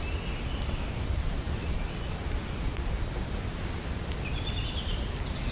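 Woodland ambience: a few short, high bird calls over a steady low rumble, with one sharp click about two and a half seconds in.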